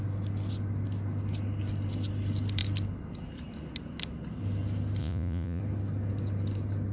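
Small crackles and clicks as a red roselle hibiscus calyx is peeled apart by hand, most of them about three to four seconds in. Under them is a low steady hum that stops about three seconds in and comes back about a second and a half later.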